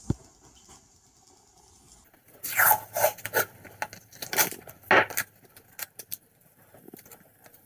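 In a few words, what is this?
tape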